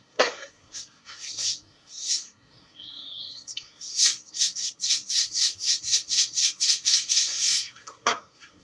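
Dishes being scrubbed at a kitchen sink: scattered knocks and clinks, then a run of rapid scrubbing strokes, about five a second, lasting several seconds. There is a brief high squeak about three seconds in.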